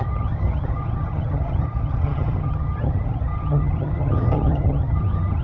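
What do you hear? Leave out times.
Crawler bulldozer's diesel engine running under load as it pushes earth, a heavy low rumble.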